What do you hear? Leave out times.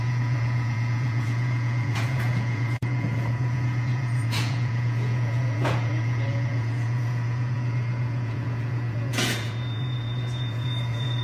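A steady low machine hum.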